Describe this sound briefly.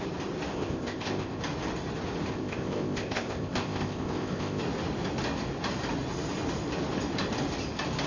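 An R46 New York subway train runs through the station on the elevated steel structure's express track without stopping, its wheels clattering over rail joints with a rapid run of clicks.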